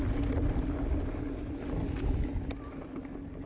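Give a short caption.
Mountain bike rolling fast over a dirt singletrack, with tyre rumble and wind buffeting the handlebar camera's microphone under a steady low hum.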